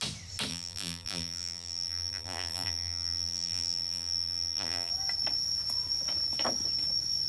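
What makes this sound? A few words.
hatchet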